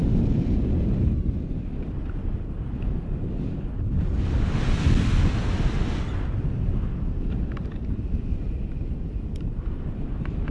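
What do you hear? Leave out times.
Wind rushing over the microphone of a camera held out in the airflow on a paraglider in flight: a loud, steady low rush.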